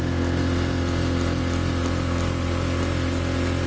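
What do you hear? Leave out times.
Small Mercury outboard motor running steadily, pushing a canoe along under power.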